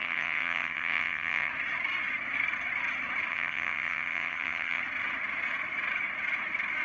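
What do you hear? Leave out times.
Northern gannet nesting colony: the steady, dense din of many birds calling at once.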